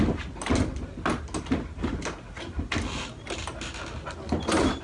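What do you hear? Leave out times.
A husky-type dog pawing and scrabbling at a wooden door and knocking its lever handle, a run of irregular knocks and scrapes.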